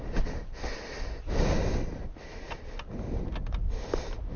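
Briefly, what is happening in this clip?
A rider's heavy breathing: repeated breaths.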